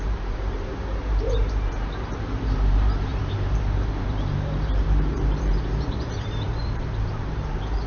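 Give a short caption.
Pigeons cooing in repeated groups of short, low, rounded notes, with faint chirps of small birds over a steady low rumble.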